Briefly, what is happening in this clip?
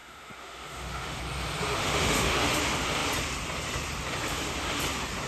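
JR Kyushu 885 series electric limited express train passing through a station at speed.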